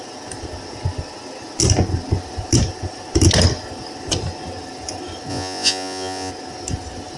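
Toy vehicles being handled on a workbench: a diecast tow truck and a plastic toy dump truck give a few sharp clicks and knocks, the loudest a quick cluster about three seconds in, over a faint steady hum.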